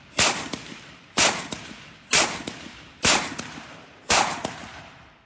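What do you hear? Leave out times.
San Tan Tactical STT-15 AR-15-style rifle chambered in .223 Wylde, fired semi-automatically in a slow, steady string.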